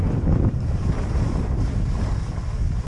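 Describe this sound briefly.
Loud wind noise on the microphone of a camera worn by a downhill skier, mixed with the steady hiss and scrape of skis sliding over firm, tracked-up snow.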